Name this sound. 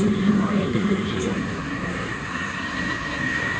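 electric train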